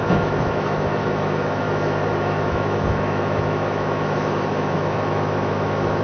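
Induction cooktop running under a stainless steel pan: a steady hum made of several held tones from its coil and cooling fan, with a couple of faint taps from the spoon stirring thick white sauce in the pan.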